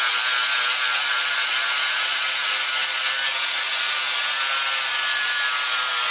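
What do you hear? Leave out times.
Hitachi angle grinder with a flap disc grinding a thick steel plate clean for welding. The motor whines steadily and the pitch wavers as the disc is pressed into the steel.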